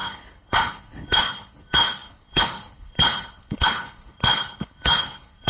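Hand hammer striking a red-hot 3/4-inch mild steel bar laid over a kiss-block step tool on an anvil, drawing out a tong jaw. The blows come in a steady rhythm, about twelve of them, one every 0.6 seconds or so, each with a short metallic ring.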